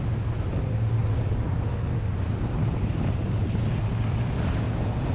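A vehicle being driven on a paved road: a steady low engine and road drone with a hiss of wind.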